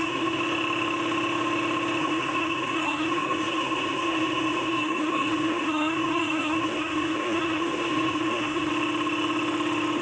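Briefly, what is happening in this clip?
Campbell Hausfeld 60-gallon, 3.2 hp 240 V twin-piston air compressor running steadily as it pumps up its tank toward the shutoff pressure. It makes a constant, even hum and whine without pauses or changes in pitch.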